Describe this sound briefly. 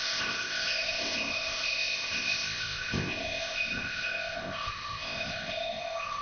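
Denver & Rio Grande Western K-28 steam locomotive No. 478 hissing steam steadily, with scattered irregular knocks and a thin steady whine that comes and goes.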